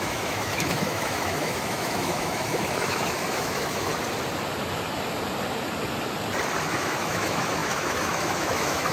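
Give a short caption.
Shallow mountain stream rushing and splashing over rocks in a steady wash of water.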